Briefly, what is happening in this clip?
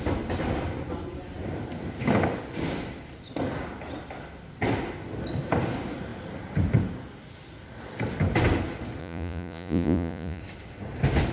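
Skateboard riding a ramp.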